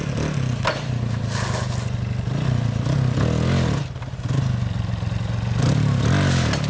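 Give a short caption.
TVS Apache motorcycle's single-cylinder engine running and revving up and down as it is ridden, with a few sharp knocks and clatters from the bike.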